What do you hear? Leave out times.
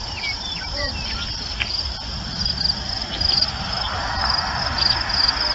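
Outdoor ambience: a steady, high-pitched, pulsing insect trill.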